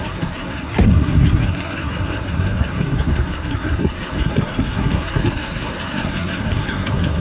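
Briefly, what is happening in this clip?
A Dodge Ram 2500 pickup's engine idling under uneven low rumble.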